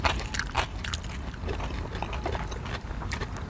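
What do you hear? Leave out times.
Close-miked eating: people biting into and chewing steamed dumplings, with many short wet mouth clicks and smacks throughout.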